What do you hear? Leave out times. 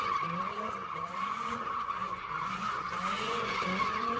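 Car doing donuts: its tyres screech continuously as they spin and slide on the pavement, while the engine is revved up and down over and over to hold the rear wheels spinning.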